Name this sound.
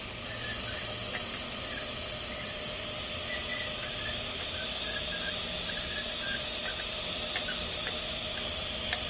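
TIG welder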